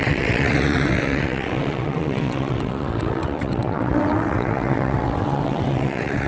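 Steady rushing noise of a passing vehicle, swelling and sweeping slowly.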